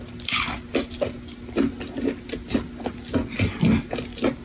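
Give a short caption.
Close-miked chewing and wet mouth sounds of eating fufu with ogbono soup: a run of soft, irregular smacks and clicks.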